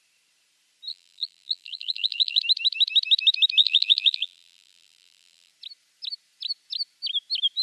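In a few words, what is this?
bird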